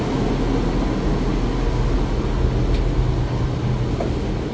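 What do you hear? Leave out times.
Interior noise of a Melbourne B2-class tram.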